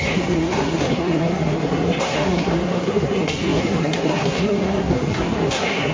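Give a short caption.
Automatic lavash bread machine running: the dough-sheeting rollers and chain-and-sprocket drive make a steady mechanical rumble, with frequent irregular metallic clicks and knocks.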